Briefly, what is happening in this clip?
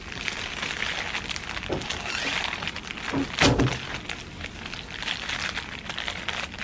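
Plastic packaging crinkling and rustling as a packet is torn open and handled.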